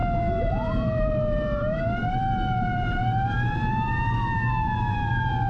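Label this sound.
siren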